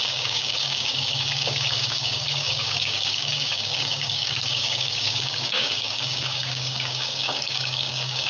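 Masala-coated fish steaks frying in hot oil in a frying pan: a steady sizzling hiss with fine crackling as the first side cooks. A single sharp tap about five and a half seconds in, over a steady low hum.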